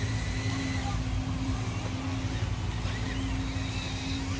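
A steady motor hum with a constant low tone over a low rumble, a faint high whine coming and going.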